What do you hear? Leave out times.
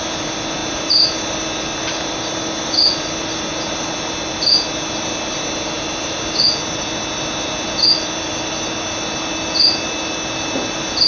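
A cricket chirping.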